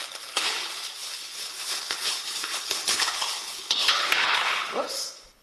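Thin plastic packaging bag crinkling and rustling as a plastic rice paddle and soup spoon are pulled out and unwrapped by hand, full of small crackles, dying away near the end.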